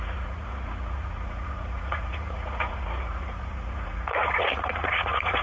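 Low steady hum under quiet room tone. Near the end come a handful of clicks and knocks, like something being handled.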